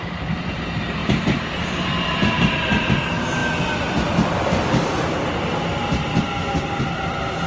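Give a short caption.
Taiwan Railway EMU900 electric multiple unit arriving and braking to a stop: it grows louder as it runs in.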